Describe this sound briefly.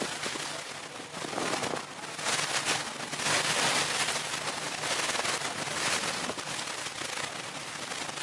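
Speedboat under way: wind noise on the microphone and rushing water over a low, steady engine hum.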